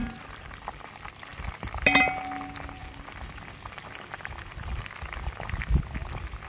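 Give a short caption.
Chicken pieces frying in hot oil in a pan, a steady sizzle, with several sharp clicks of metal tongs against the pan as the pieces are turned.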